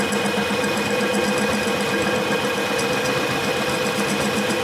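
Benchtop mini milling machine running with its end mill cutting into an aluminum block: a steady motor whine with fast, even chatter from the cutter.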